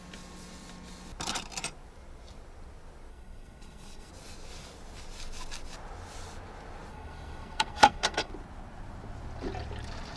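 Clearing up at a camper van's small kitchen counter: a cloth rubbing and wiping, with objects knocking and clattering now and then. The loudest moment is a quick run of knocks about seven and a half seconds in.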